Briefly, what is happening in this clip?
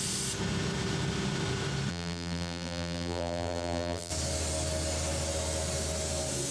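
Selexx Chief CNC router at work on a wooden panel.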